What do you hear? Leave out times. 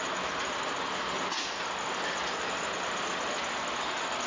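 Semi truck's diesel engine running under a loud, steady hiss.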